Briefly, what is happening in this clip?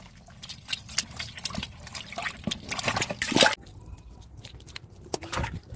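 Catfish thrashing in shallow muddy water.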